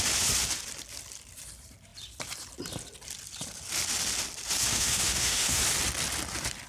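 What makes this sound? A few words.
rustling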